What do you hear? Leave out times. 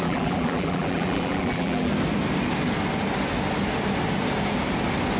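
MTR Kwun Tong Line Q-train running through a station platform without stopping: a steady low rumble of the passing cars, heard behind platform screen doors.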